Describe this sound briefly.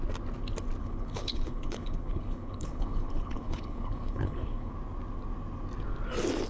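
Close-miked eating of marinated shrimp: biting, crunching and chewing.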